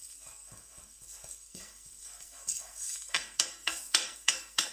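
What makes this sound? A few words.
spatula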